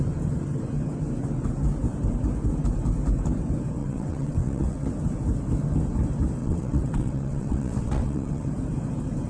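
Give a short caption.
Steady low hum of pizza-shop kitchen equipment.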